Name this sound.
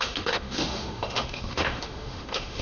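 jack stand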